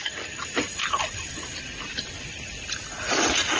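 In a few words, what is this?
slurping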